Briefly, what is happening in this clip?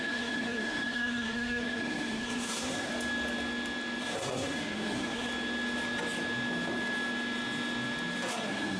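MIG welder laying short tack welds on thin sheet steel: about nine brief bursts of arc noise spread through, over a steady electrical hum.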